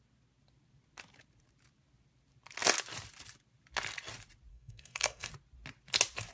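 A hand pressing and squeezing clear slime, making crackling, crunchy pops as air pockets are squashed. After a quiet start, the crackling comes in about six bursts, roughly one a second.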